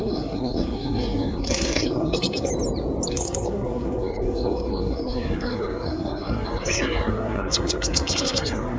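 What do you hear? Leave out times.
European robin singing.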